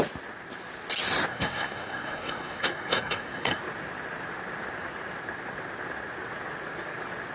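A steel tape measure being pulled out: one short rasping burst about half a second in, followed by a few faint clicks.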